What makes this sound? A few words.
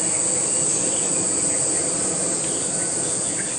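insects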